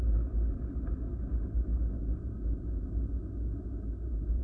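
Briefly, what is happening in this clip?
Steady, muffled low rumble of wind and movement on a moving body-worn camera.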